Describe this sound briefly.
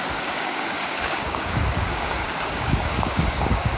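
Shallow river running over a gravel riffle: a steady rush of water.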